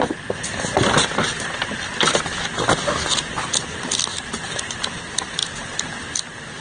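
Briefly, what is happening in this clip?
Glossy paper pages of a printed catalogue flipped and handled, a string of short crisp rustles and flicks.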